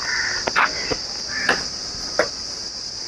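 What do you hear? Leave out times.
Steady high-pitched drone of insects.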